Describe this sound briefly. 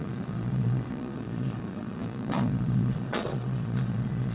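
Steady low hum of a ship's engines and machinery.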